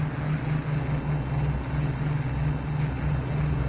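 Multirotor drone's electric motors and propellers whirring steadily, heard close up from the onboard camera, with a low hum that wavers slightly in pitch.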